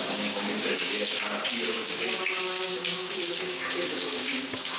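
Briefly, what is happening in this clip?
Heavy rain pouring down, a dense steady hiss full of small splashes and drops.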